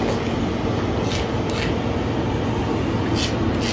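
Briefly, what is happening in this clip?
Steady low room hum with a few short, light clicks and taps scattered through.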